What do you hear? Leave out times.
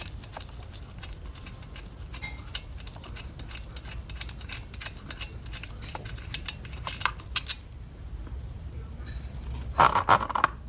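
Small metal clicks and light rattling as the nuts are turned off the studs of a chainsaw's clutch cover by hand.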